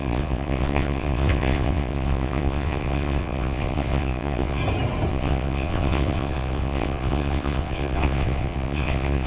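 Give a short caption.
A train running on track: a steady low rumble with occasional faint clicks from the wheels and rails.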